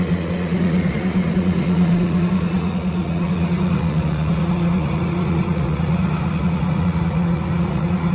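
John Deere 8600 self-propelled forage harvester running under load while chopping hay: a loud, steady engine and machine drone that dips slightly in pitch about halfway through.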